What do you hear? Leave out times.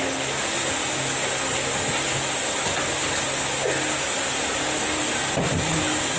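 Steady background hum and hiss.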